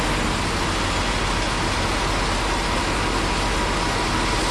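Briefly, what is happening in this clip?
Steady low rumble of heavy vehicle engines and traffic.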